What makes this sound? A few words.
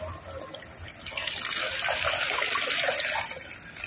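pouring liquid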